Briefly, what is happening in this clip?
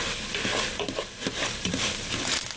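A spoon stirring thick, nearly dry cheeseburger rice in a pot, with many short scrapes and taps of the spoon against the pot over a steady sizzle of the mixture cooking down.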